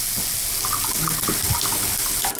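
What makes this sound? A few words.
running water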